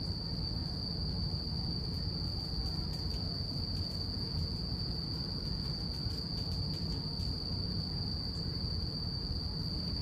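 Crickets trilling steadily at night, one unbroken high-pitched note, over a low background rumble.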